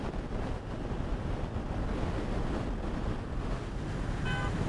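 Heavy wind noise on the microphone of a motorcycle riding at highway speed, with the low rumble of the Royal Enfield Classic 350's single-cylinder engine underneath. A brief steady tone sounds once about four and a half seconds in.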